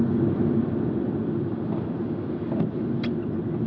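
Road traffic passing on a highway: steady engine and tyre noise from vehicles, including heavy lorries.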